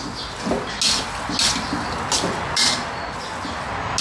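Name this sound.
wok stirring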